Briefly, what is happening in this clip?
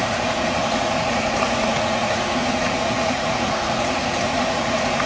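Steady mechanical hum holding two even tones, with a few faint clicks.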